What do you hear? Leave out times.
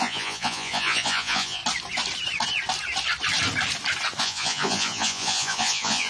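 A flock of chickens clucking as they crowd plastic feeders, with a dense, continuous patter of quick taps from beaks pecking feed.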